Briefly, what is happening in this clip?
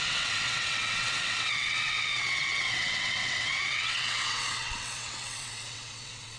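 Power drill boring a long bit down through the wooden top plate of a wall.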